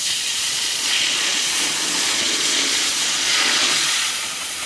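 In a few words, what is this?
plastic film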